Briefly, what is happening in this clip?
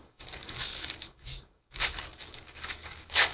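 Foil wrapper of a 2023 Panini Phoenix football card pack being torn open and crinkled by hand, in two stretches of crackling.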